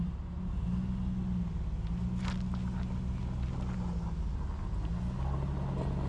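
Jeep engine working at low speed up a rocky trail, the throttle rising and falling several times as it crawls over rock. A single sharp knock about two seconds in.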